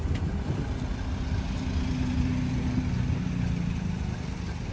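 A vehicle's engine running with a steady low rumble and hum.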